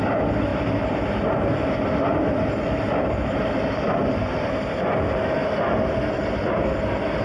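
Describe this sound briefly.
Narrow-gauge sugar-mill steam train running steadily: a continuous drone whose pitch drifts slowly.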